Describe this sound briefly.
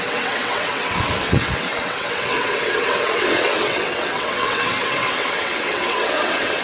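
Handheld hair dryer running steadily, with a faint steady whine from its motor.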